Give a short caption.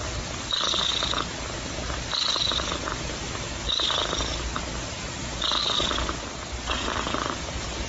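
Long-haired grey-and-white cat purring faintly, close up.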